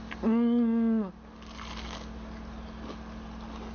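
A woman's closed-mouth "mmm" of enjoyment, one held hum about half a second in and lasting about a second, then quieter chewing of a crispy breaded onion ring.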